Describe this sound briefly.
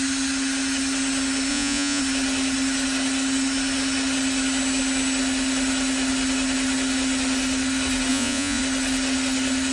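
Handheld cordless drill with a Snap-on bit boring a mounting hole through a small bracket held in a bench vise.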